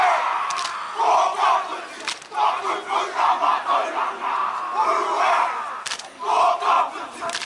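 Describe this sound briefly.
A rugby team performing a haka.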